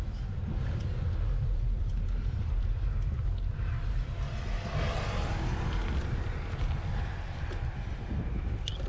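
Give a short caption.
Steady low rumble of wind buffeting the microphone, with tyres rolling over a rough dirt road, from a moving bicycle.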